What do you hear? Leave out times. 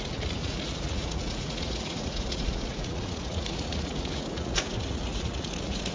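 Steady rain falling on a tarp shelter and the wet woodland around it, with a few sharper drip taps.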